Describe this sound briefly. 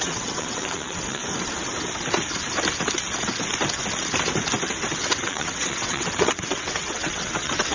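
Heavy rain pelting onto flooded roads, a steady hiss.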